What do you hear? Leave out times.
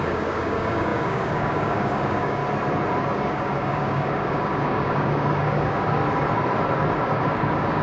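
Steady road and engine noise inside a car's cabin as it speeds up from about 50 to 75 km/h.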